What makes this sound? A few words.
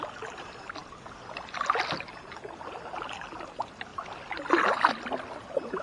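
kayak paddle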